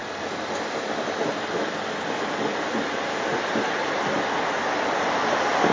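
Steady rushing noise of city traffic, slowly growing louder.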